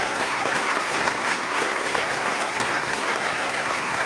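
Audience applauding, a steady dense clapping at the end of a talk.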